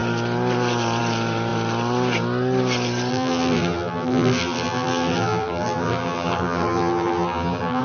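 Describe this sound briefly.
Engine brush cutter with a circular metal blade cutting weeds.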